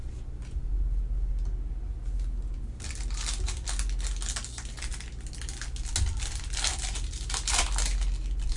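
Plastic wrapper of a Panini Select trading-card pack being slit, torn open and handled, a dense crackling that starts about two and a half seconds in after a few faint clicks of cards being handled.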